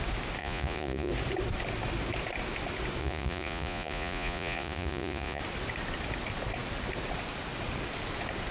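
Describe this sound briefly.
Muffled underwater ambience heard through a camera's waterproof housing: a low rumble with many scattered clicks and ticks and a few sharper knocks.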